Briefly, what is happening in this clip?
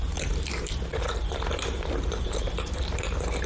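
Close-miked eating of peeled boiled eggs dipped in spicy gravy: soft bites and wet chewing, with frequent irregular sharp mouth clicks and smacks.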